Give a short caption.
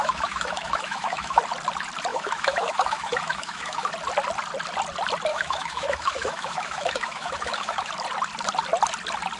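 Shallow forest stream running over stones, a steady, even gurgle of flowing water.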